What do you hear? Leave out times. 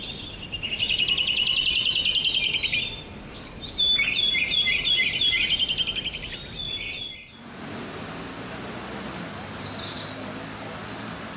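Wild birds chirping and calling in three abruptly cut stretches. First come high chirps over a steady hiss.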